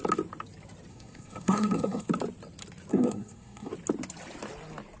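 Irregular knocks and thuds against the bamboo slat deck of a small wooden boat, the loudest about one and a half seconds in and about three seconds in.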